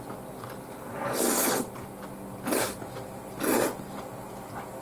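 A person slurping hot udon noodles, three slurps in quick succession, the first the longest, over a faint steady hum.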